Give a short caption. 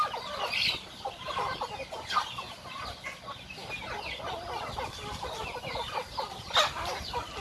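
A flock of chickens clucking continuously, many short overlapping calls.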